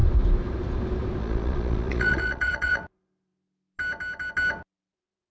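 Microwave oven running with a low hum, then its end-of-cycle beeping: quick runs of short, high beeps in three groups, broken by abrupt dead-silent gaps. The beeps signal that the cooking is done.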